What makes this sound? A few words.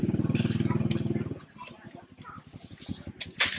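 engine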